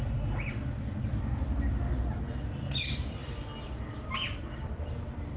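Rose-ringed parakeets squawking: two loud short calls about a second and a half apart, each sweeping down in pitch, with a fainter call shortly before them.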